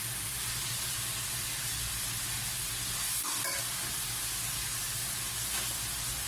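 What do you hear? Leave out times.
Tomatoes, chilies and ginger sizzling in oil in a metal pan over a gas burner, a steady hiss with a spoon stirring now and then.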